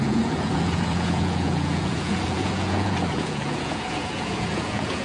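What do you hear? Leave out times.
Diesel engines of Tata multi-axle tipper trucks labouring through deep mud, the engine note rising and falling, with a few sharp knocks.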